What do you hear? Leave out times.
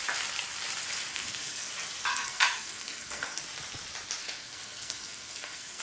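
Coconut pieces, dried red chillies, garlic and curry leaves sizzling in a little groundnut oil in a kadai while being roasted and stirred with a spatula.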